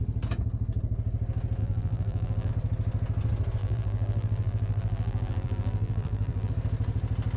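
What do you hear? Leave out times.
Kawasaki Prairie 300 ATV's single-cylinder four-stroke engine idling steadily. Now and then there are sharp metallic clicks and knocks from the plow's frame and mount being handled.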